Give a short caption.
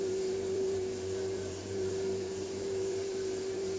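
KONE hydraulic elevator travelling slowly upward, heard from inside the car: a steady hum from the hydraulic pump unit with a high hiss.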